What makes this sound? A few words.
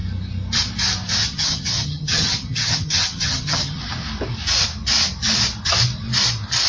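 aerosol spray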